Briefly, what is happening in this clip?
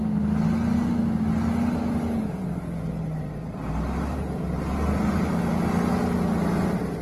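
Volvo BM LM 841 wheeled loader's diesel engine running as the machine is driven, its pitch rising and falling with the throttle.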